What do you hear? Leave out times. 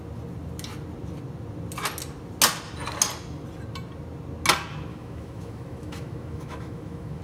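A hammer striking a steel punch held against a rusty steel parking-brake lever assembly: about eighteen sharp metallic blows, irregularly spaced and often in pairs.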